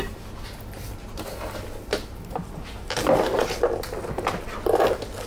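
A serrated knife scraping as it peels the skin off a kiwifruit, in a few short, soft scrapes and clicks, the clearest about three and four and a half seconds in.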